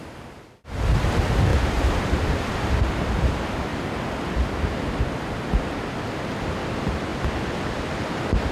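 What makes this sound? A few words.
ocean waves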